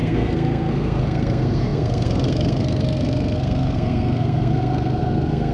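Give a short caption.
Go-kart engine running, its pitch rising and falling gently as the throttle is worked around the track.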